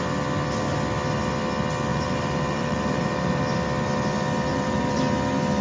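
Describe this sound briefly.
Gravity-feed paint spray gun hissing steadily as it sprays paint onto a hydraulic bottle jack, over a steady mechanical hum.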